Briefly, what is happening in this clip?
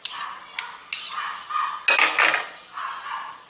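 Metal spoon scraping and clinking against a glass baking dish as thick mashed potato is pushed and spread across it.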